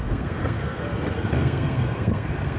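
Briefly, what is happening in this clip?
Cars driving at speed.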